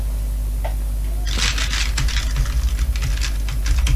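Typing on a computer keyboard: a quick run of keystrokes starts about a second in, over a faint steady low hum.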